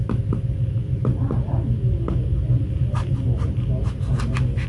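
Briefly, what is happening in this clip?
Kitchen knife cutting through a crisp raw apple: a run of sharp crunching clicks.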